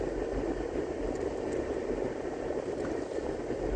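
Steady road and engine noise inside a moving car's cabin, a low even rumble with a few faint ticks.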